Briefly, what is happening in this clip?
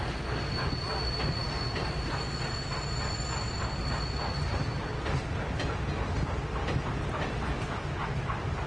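Passenger train cars rolling past, steel wheels rumbling and clicking over the rail joints.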